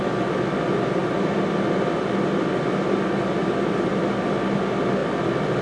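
Steady, even motor hum with a low drone and no changes.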